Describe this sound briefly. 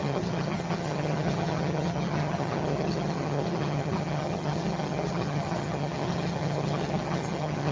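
Empty container flat wagons of a freight train rolling past, wheels clattering over the rail joints in a steady, loud run.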